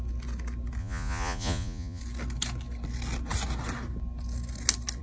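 Small pink-handled scissors snipping through a thin printed paper sheet, with papery rustling across the cut and a few sharp clicks, the sharpest a little after four and a half seconds in.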